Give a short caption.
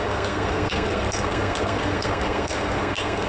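Eating rice and mutton curry by hand: faint wet clicks and squishes of chewing and of fingers mixing rice on a plate, scattered irregularly, over a faint steady hum.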